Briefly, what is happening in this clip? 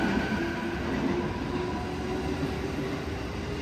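JR East 255 series electric train pulling away and accelerating: the motor whine rises in pitch in several upward glides as it gathers speed.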